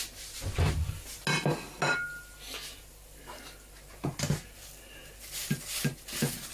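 Ceramic crockery knocking and clinking as a plate is fetched and set down on the counter: a dull knock about half a second in, then three sharp clinks, the last one ringing briefly. After that come lighter clicks of a metal fork against a ceramic bowl of chips.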